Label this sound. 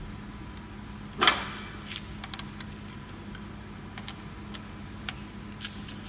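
lathe tools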